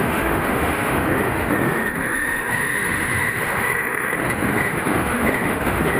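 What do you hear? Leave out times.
Airflow rushing and buffeting over the microphone of a camera on a paraglider in flight, with a faint steady high whistle running through it.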